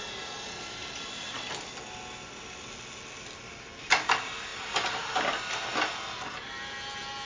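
Pioneer CLD-3070 LaserDisc player's Alpha Turn auto-reverse mechanism running as it switches to the disc's other side. A small motor whines, a series of sharp clicks and clunks comes about three and a half to five and a half seconds in, and a second motor whine follows and cuts off suddenly near the end.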